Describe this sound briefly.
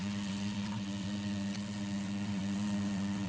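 Self-propelled hay mower with three Case IH RD163 disc mowers running steadily under its 500 hp John Deere diesel engine while cutting hay.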